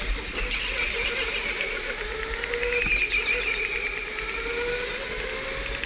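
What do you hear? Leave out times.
Electric go-kart motor whining, its pitch rising and falling again and again as the kart speeds up and slows, with tyres squealing in short bursts through the corners several times.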